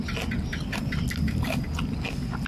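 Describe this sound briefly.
A person chewing crisp vegetable fern shoots (rau dớn) in a salad.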